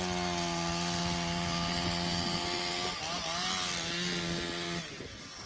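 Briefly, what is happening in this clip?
A small engine revving up and down several times.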